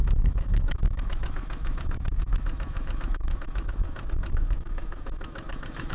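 Kubota ZT155 single-cylinder diesel engine on a two-wheel walking tractor, running with a steady rapid chugging as it pulls a loaded rice trailer through mud.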